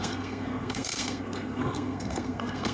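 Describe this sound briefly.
Glossy 1992-93 Stadium Club basketball cards being slid and flipped through by hand: soft scrapes and light clicks.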